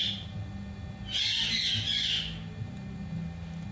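Indian ringneck parakeet giving two harsh squawks: a short one at the start, and a longer one about one and a half seconds in that lasts just over a second.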